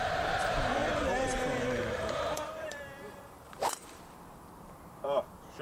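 A golf driver striking a teed-up ball on a tee shot: one sharp crack about three and a half seconds in, the loudest sound here.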